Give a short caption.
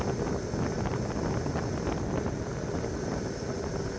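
Steady rush of wind over a bike-mounted camera's microphone during a fast road-bike descent at about 45–53 km/h.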